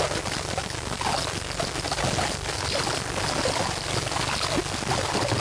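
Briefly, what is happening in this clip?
Kayak paddle strokes in the water.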